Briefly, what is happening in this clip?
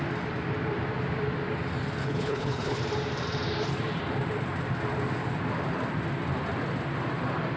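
Jaipur Metro train running along an elevated track, heard from inside the carriage: a steady rumble of wheels and motors with a low hum.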